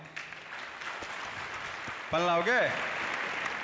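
Audience applause in a large hall, building up gradually, with a man's voice briefly rising over it a little past halfway.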